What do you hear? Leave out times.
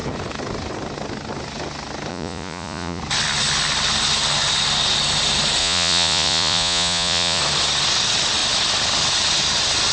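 UH-72 Lakota helicopter running: its twin turboshaft engines and rotor give a steady high turbine whine over the low rotor beat. The sound changes abruptly a few times.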